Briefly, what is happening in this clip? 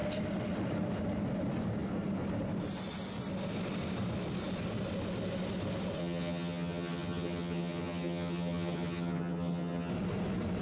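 Cab of a WDM-2A diesel-electric locomotive, its ALCO 251 V16 diesel running with a steady drone.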